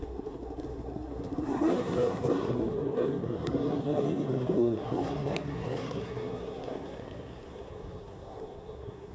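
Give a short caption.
Snowmobile engines idling steadily.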